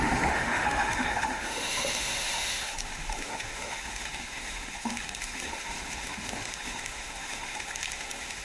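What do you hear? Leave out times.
Scuba diver breathing through a regulator underwater.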